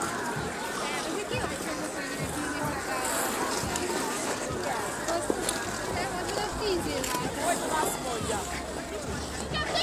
Lónyaytelep, Budapest, Magyarország - Skaters
Ice-skaters on a temporary outdoor ice-rink set up for the holiday season.
Piac tér, Hungary